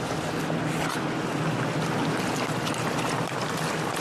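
Hot oil in a deep fryer sizzling and crackling around freshly dropped fish cake paste, with frequent sharp pops.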